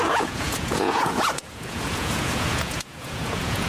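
Rustling as gear is handled, then a zipper pulled in two long, even strokes.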